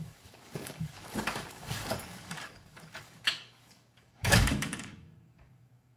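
Footsteps and shuffling on carpet, then an interior door swung shut and slamming about four and a half seconds in, the loudest sound, ringing briefly before it fades.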